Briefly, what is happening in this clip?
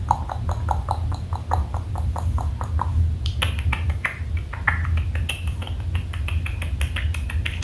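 Long fingernails scratching through dogs' fur.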